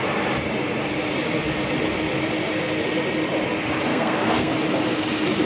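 Wet carpet extractor's vacuum motor running steadily with a constant hum while its wand's floor tool sucks spilled coffee out of a carpet.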